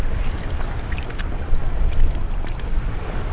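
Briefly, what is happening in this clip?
Wind buffeting the microphone, with scattered small splashes and wet clicks as live sardines are scooped by hand from a basin of water into a bowl of soy sauce.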